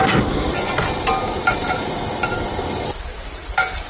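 Smokies sizzling on a propane camp grill, with scattered sharp clicks and pops; the loudest pop comes about a quarter second in.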